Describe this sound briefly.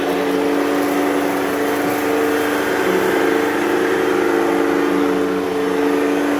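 Hoover Total Home Pet upright vacuum running steadily while cleaning a cat-litter mess from carpet, its motor tone shifting slightly in pitch as it works over the floor, with a steady hiss of airflow.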